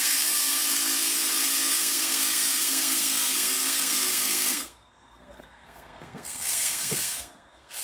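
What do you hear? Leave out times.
Power drill running in three long bursts.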